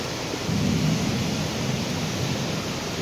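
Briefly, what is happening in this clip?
Steady hiss of rain and tyres on a flooded street.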